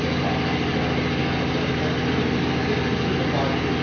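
Steady low hum holding several even tones, like a running engine or generator, under a haze of outdoor noise, with a few faint distant shouts.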